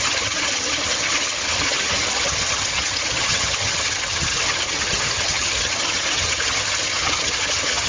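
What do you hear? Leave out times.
Water pouring over a small stone dam's spillway and splashing into the pool below: a steady rushing flow.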